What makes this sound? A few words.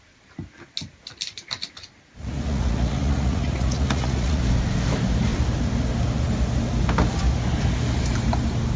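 hum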